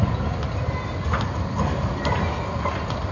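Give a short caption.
Bombardier Flexity Classic low-floor tram running away along the rails, its low rumble fading steadily as it recedes. Scattered sharp clicks sound over it.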